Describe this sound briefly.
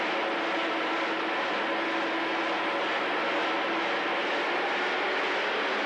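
IFA truck's diesel engine running steadily in direct gear during a fuel-consumption measurement, a loud even drone with no change in pitch.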